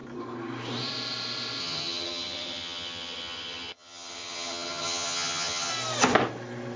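Table saw running, its motor note sagging slowly in pitch; after a break it runs on again, with one short, loud crack about two-thirds of the way through.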